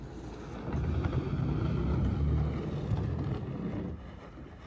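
Chevrolet Silverado pickup pulling away while towing an empty plastic kayak from its hitch, the hull dragging across concrete. A low rumble with a rough scraping haze, loudest for a few seconds in the middle, then dropping away about four seconds in as the truck and kayak move off.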